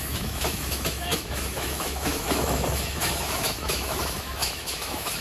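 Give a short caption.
Passenger train running at speed, its carriage wheels clattering over the rail joints in a quick, steady stream of clicks over a continuous low rumble, heard from an open carriage window.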